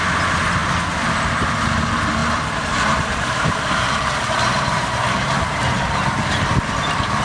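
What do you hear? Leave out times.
Schlüter tractor diesel engines running steadily.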